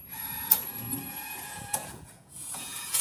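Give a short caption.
MetroCard vending machine at work: its bill acceptor whirs with a steady whine as it draws in the dollar bills.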